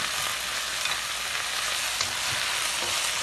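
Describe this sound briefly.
Chinese broccoli sizzling in a hot wok over medium-high heat while it is stirred and tossed with a wooden spatula.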